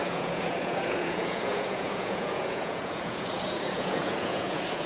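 Large-scale model steam locomotive and its coaches running along the layout track, a steady rolling noise with a faint hum.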